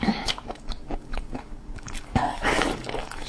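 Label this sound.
lobster shell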